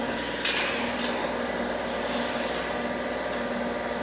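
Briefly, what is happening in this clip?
Angle bar roll-bending machine running with a steady motor hum as a steel bar is rolled into a ring between its rollers. Occasional sharp metallic clanks from the bar striking the machine ring out over the hum.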